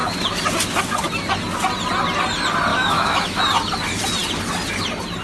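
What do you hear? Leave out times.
Domestic chickens clucking and calling.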